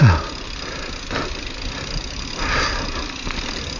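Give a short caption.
Mountain bike rolling down a dirt trail.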